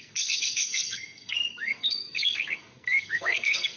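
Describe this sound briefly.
Small parrots chirping and chattering: a rapid, continuous stream of short warbled and squawky calls rising and falling in pitch.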